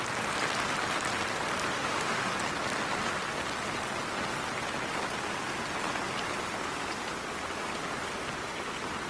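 Heavy rain pouring down, a dense steady hiss of drops on the ground and roofs, easing slightly toward the end.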